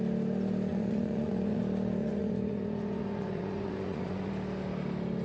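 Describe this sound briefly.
Engine of an open off-road buggy running at a steady speed while driving over a dirt track: a steady, even drone heard from on board.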